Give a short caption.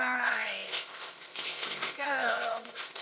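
Shiny gold foil wrapping being handled and unwrapped, crinkling in quick irregular crackles, with a voice sounding briefly a few times in between.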